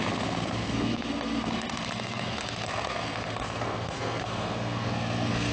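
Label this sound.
tank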